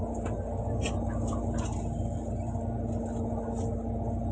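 A fishing boat's engine running with a steady drone and hum, with a few short sharp clicks and knocks from gear being handled on deck.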